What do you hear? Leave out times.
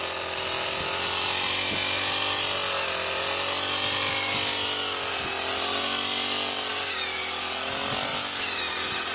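Handlebar brush cutter running steadily as its blade cuts through tall grass, the engine pitch rising and falling again and again as it bites into the grass and clears it.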